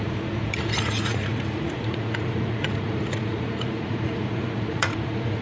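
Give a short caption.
Metal spoon clinking and scraping against a stainless steel pan while stirring a thick chicken-feet curry.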